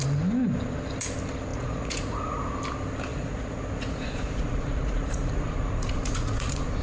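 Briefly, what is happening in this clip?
Close-miked chewing and crunching of a cucumber and rice-noodle salad eaten by hand: irregular crisp crunches and wet clicks.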